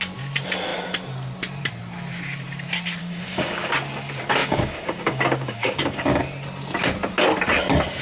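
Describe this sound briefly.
Plastic water pipes being handled and pulled about.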